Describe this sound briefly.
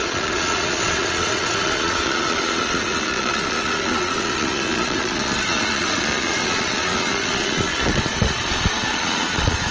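Steady drone of running machinery.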